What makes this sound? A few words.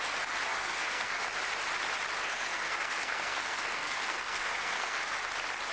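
audience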